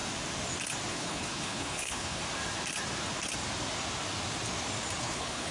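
Four short, sharp clicks at uneven intervals in the first half, over a steady background hiss.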